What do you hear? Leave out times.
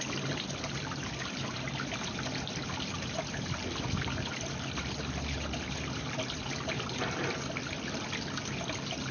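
Small garden waterfall trickling steadily down stacked stones into a koi pond.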